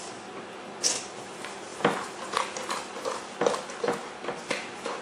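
A utensil stirring dry cake ingredients (flour, sugar, cocoa powder) by hand in a stainless steel mixing bowl: soft scraping with irregular light knocks against the metal.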